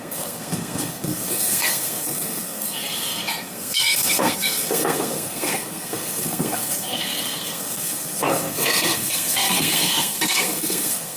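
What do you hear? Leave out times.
Unpacking furniture: plastic wrapping and cardboard rustling and crackling, with irregular clinks and knocks from metal frame parts being handled.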